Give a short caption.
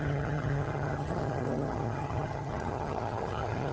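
Modified 2018 Audi RS3's turbocharged five-cylinder engine, with a full turbo-back exhaust and an E85 tune, under full throttle from inside the cabin in a roll race from 60 mph in third gear. Its pitch climbs through the gears and drops at each upshift.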